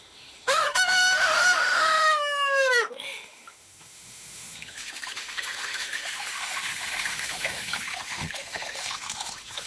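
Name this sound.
rooster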